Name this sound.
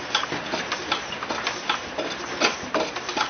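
propeller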